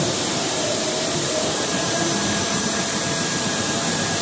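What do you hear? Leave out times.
Steady hissing machinery noise on an injection moulding shop floor, with faint steady tones underneath.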